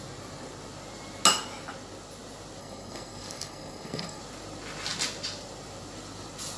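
Kitchen handling sounds: one sharp clack about a second in, then a few lighter clinks and rattles of a steel spoon and a plastic sugar jar being handled for adding sugar to the kheer, over a faint steady hiss.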